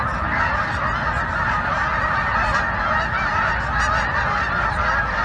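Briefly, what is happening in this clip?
A large flock of migrating geese flying overhead, honking continuously, with many calls overlapping in a constant chorus.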